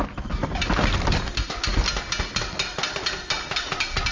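Rapid, steady metallic clanking, about five or six strikes a second, from a handheld bell or noisemaker being shaken over and over. A louder rush of noise swells up about a second in.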